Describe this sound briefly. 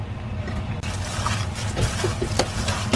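Gloved hand mixing red seasoning sauce into shredded cabbage and noodles in a stainless steel bowl.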